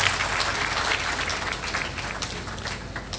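Scattered audience applause, faint and dying away over a few seconds.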